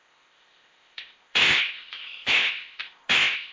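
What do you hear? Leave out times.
Electric sparks snapping from a homemade high-voltage plasma spark ("water spark plug") circuit.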